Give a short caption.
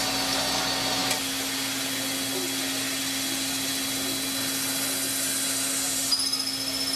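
CNC band saw cutting through a rectangular steel tube, coolant flowing onto the blade.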